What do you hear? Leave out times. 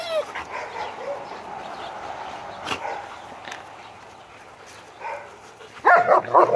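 German Shepherds barking.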